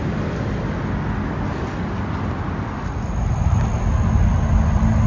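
Steady low outdoor rumble with no distinct events, getting louder about three and a half seconds in.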